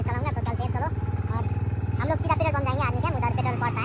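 Motorcycle engine idling steadily under a man's talking; the low engine note changes near the end.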